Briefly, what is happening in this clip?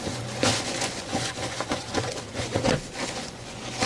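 Bed linen rustling and flapping as a mattress cover and pillowcase are pulled on, with a few sharp knocks.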